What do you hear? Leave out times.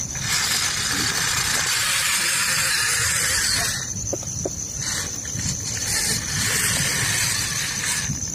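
Toy RC truck's small electric motor and gears whirring in spurts with short pauses between as it creeps along, over a steady high hiss.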